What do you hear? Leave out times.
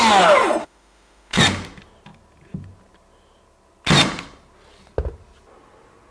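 Milwaukee M18 FUEL cordless table saw running and ripping a board.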